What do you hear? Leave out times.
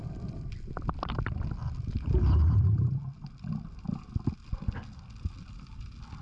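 Underwater sound picked up by a head-mounted GoPro as a spearfisher dives.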